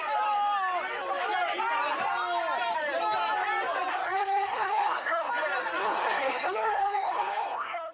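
Many voices shouting and talking over one another: a crowd of jeering protesters in a jostling scrum.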